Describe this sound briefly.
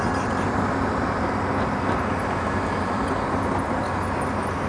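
Hyundai crawler excavator's diesel engine running steadily under load.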